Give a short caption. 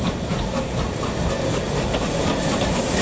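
Steam-hauled train running on the line.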